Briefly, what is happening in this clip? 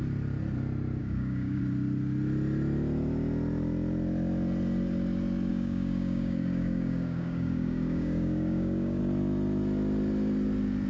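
Ducati Hypermotard 950 SP's 937 cc L-twin engine being ridden hard. The revs climb and fall again and again.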